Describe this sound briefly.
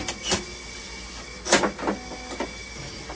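Hemodialysis machine running with a steady hum, faint steady tones and a short repeating beep-like pattern. Sharp clicks and knocks of plastic connectors and tubing being handled on the machine come throughout.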